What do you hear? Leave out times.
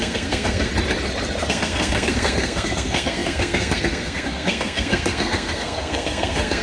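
Heavily loaded freight cars (tank cars and covered hoppers) rolling past, a steady rumble with wheels clacking over the rail joints.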